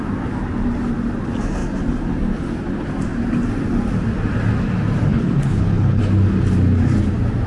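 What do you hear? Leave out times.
City street ambience.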